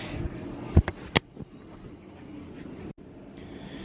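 Handheld camera being carried and handled: a rustle, then two sharp knocks about a second in, over a steady low hum.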